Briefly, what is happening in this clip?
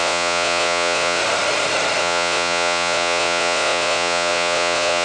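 Handheld hair dryer blowing steadily on a washed Yorkshire terrier's wet coat.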